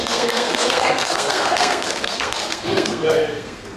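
A room of people clapping, a dense patter of many hands, with voices over it. The clapping dies down near the end.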